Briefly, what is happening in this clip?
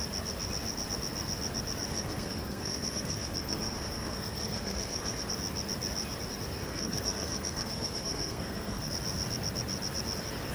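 A steady, high-pitched insect trill, rapidly pulsing, with a few short breaks, over a faint low rumble.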